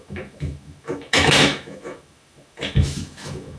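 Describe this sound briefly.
Irregular clicks and knocks from hands and a small wire tool working on a chainsaw's plastic body, with a few louder clunks.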